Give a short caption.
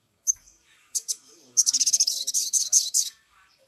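Male olive-backed sunbird calling.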